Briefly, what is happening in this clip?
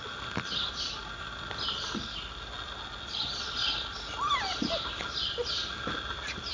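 Outdoor ambience of birds chirping again and again over a steady insect drone.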